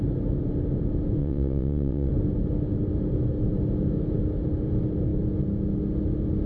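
Audi TDI turbodiesel heard from inside the cabin, accelerating hard in sixth gear at around 4,000 rpm above 200 km/h. The engine drone holds nearly steady over heavy road and wind noise, rising only slowly.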